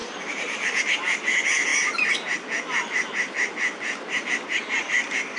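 An unseen animal giving a rapid series of short, even calls, about five a second, starting just under half a second in and keeping on steadily.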